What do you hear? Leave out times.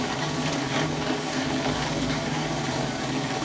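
Twin-shaft scrap metal shredder running and chewing through steel wire: a dense, steady grinding and crunching of metal in the cutters, over a constant whine from the drive.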